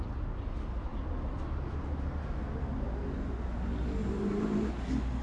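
Street traffic: a steady low rumble of vehicle engines, with one engine note rising and falling about three and a half seconds in.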